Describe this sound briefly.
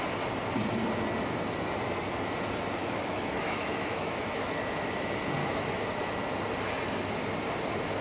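Steady machine noise from an automatic paint-pail filling and lid-pressing line running on a roller conveyor, with occasional knocks and clatters.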